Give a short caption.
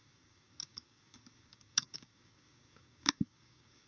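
Computer clicking and typing.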